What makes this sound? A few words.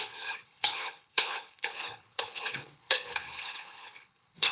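spoon scraping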